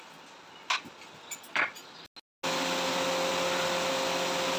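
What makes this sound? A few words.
fan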